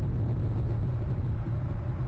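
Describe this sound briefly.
Steady low rumble with no clear calls or sudden sounds.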